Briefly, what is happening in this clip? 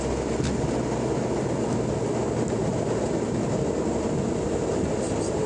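Steady cabin rumble of a Dash 8-200 twin turboprop rolling down the runway after landing: engine and propeller noise mixed with the rumble of the wheels on the runway surface.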